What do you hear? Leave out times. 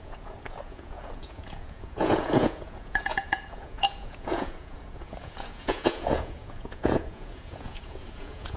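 Eating flat rice noodles in spicy broth.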